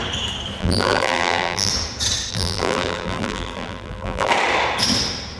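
Squash rally: the ball cracking off racquets and the court walls roughly once a second, each hit echoing in the court, the heaviest thud near the end. Short high squeaks of shoes on the wooden floor come between the hits.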